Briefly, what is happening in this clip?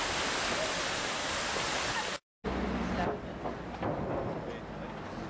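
Fountain water splashing into a pool, a steady dense rushing hiss.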